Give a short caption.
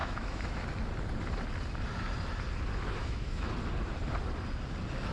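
Mountain bike rolling fast down a dirt trail: wind rumbling on the microphone, tyres crunching over the packed dirt and the bike rattling over bumps.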